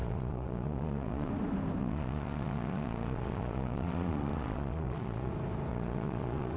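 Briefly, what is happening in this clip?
Racing hydroplane's engine running hard at speed, heard from on board.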